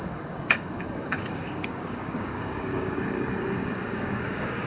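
Outdoor street ambience: a steady low rumble of distant traffic, with a few light knocks in the first two seconds.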